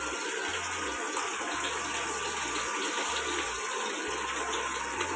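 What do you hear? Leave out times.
Putoo (rugda) wild mushrooms sizzling steadily as they fry in hot oil in a kadhai.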